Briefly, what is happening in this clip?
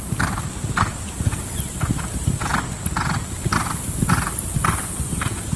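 A ridden horse cantering on a sand arena.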